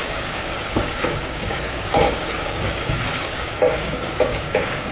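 Wooden spoon stirring onions cooking in a stainless steel pot, over a steady soft sizzle, with a few light knocks of the spoon against the pot, the loudest about two seconds in.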